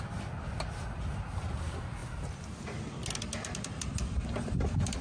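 The pawl mechanism of a Hyper Tough 12V cordless ratchet clicks as the ratchet is worked by hand on a wheel lug nut. About three seconds in there is a quick run of about ten sharp clicks, and near the end a few louder knocks and clicks.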